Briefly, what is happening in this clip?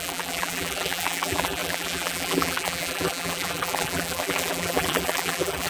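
Rain and hail pattering densely on pavement, a steady hiss full of small ticks.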